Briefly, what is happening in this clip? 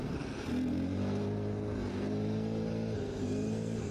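ATV engine running while riding, its pitch rising and falling again and again as the throttle is opened and eased off.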